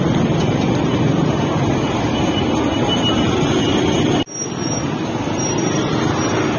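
Steady street noise of passing traffic and motorbikes, broken by a sudden momentary dropout about two-thirds of the way through.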